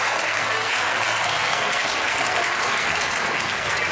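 Large arena crowd applauding steadily, a dense even clapping with scattered voices, the kind that follows a point won in a volleyball rally.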